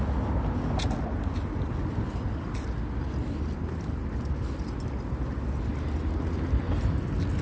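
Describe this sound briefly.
Street traffic noise at a city intersection: a steady hum of cars running and passing.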